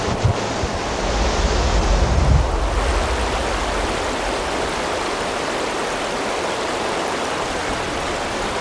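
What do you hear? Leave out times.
Shallow mountain river flowing over gravel, a steady rushing of water.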